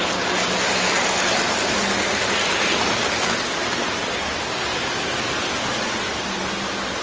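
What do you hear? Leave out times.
Lionel O-gauge model train rolling on three-rail tubular track.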